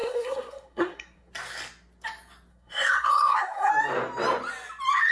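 A young woman's wordless, high-pitched cries and whimpers, with a long falling wail about two and a half seconds in and a higher cry near the end. They are a pained reaction to her mouth burning from a very hot chilli sauce.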